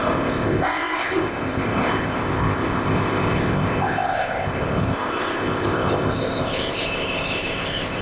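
Road traffic noise with a vehicle horn honking once, briefly, about a second in, and a fainter horn about four seconds in.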